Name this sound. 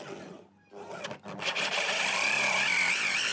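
power tool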